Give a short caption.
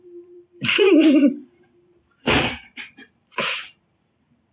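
A man laughing.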